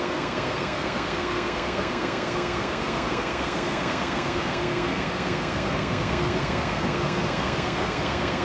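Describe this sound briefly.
Boeing 747 jet engines at takeoff power, heard from afar as a steady broad roar with a constant hum under it, swelling slightly as the jet climbs out.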